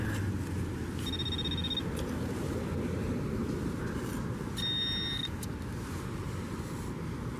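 Metal detector beeping on a buried target: two short, high, buzzing beeps, one about one and a half seconds in and another about four and a half seconds in. Underneath, a gloved hand brushes through sand over a steady low rumble.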